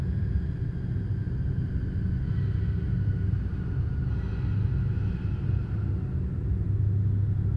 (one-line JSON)
{"title": "cologne, hahnenstrasse, kölnischer kunstverein, foyer", "date": "2008-06-04 12:03:00", "description": "soundmap: köln/ nrw\naufnahme von resonanzen einer klanginstallation von Mark Leckey im foyer des Kölnischen kunstvereins\nproject: social ambiences/ listen to the people - in & outdoor nearfield recordings", "latitude": "50.94", "longitude": "6.94", "altitude": "55", "timezone": "Europe/Berlin"}